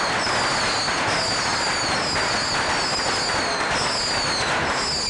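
A dense, continuous barrage of bottle rockets being fired en masse, as at a beehive rocket launch: unbroken crackling, hissing and popping, with high whistles sliding down in pitch about once a second.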